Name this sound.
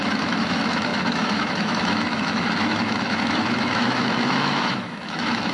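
tractor engine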